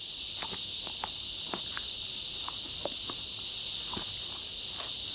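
Steady high-pitched insect chorus chirping in regular pulses about twice a second, with faint scattered clicks and crunches from a coati chewing up a tarantula, shell and legs included.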